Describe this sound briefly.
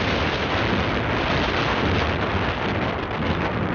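Wind buffeting the microphone: a loud, steady rush of noise with a heavy low rumble.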